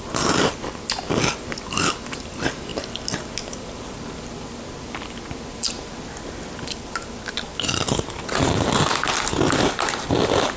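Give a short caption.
Close-up crunch of a Hot Cheeto being bitten.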